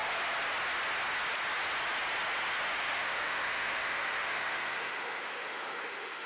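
Audience applauding: a loud, dense wall of clapping that starts to fade away over the last two seconds or so.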